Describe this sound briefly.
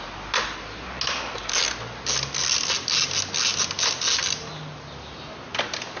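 Ratchet wrench clicking in runs of quick clicks with short pauses between, as fasteners on the engine cover and intake duct are undone.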